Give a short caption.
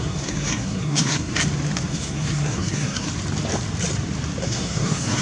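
Wind buffeting the microphone.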